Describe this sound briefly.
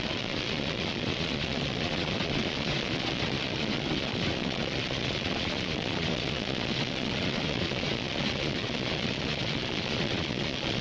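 Steady wind rush over the microphone of a 2003 Harley-Davidson V-Rod riding at an even speed, with the bike's engine and road noise blended underneath and no revving or gear changes.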